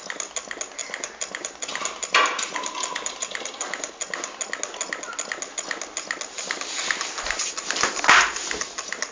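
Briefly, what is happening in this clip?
Homemade gamma-type Stirling engine running, its mechanism giving a rapid, even ticking.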